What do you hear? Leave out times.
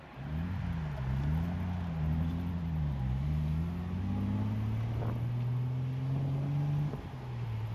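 Lancia Aurelia B24S's 2.5-litre V6 pulling the car through the gears.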